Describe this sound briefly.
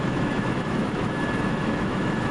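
Steady engine and rotor noise of a small helicopter heard from inside its cabin, with a thin steady high whine running through it.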